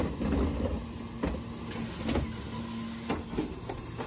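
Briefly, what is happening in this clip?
New Way rear-loader garbage truck running with a steady hydraulic hum while its cart tipper lifts and dumps recycling carts into the hopper, with repeated knocks and clatter of carts and recyclables.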